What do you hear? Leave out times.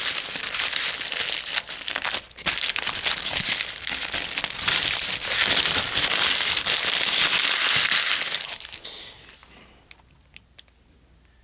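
Paper wrapper of a McDonald's cheeseburger crinkling and tearing as it is peeled open by hand.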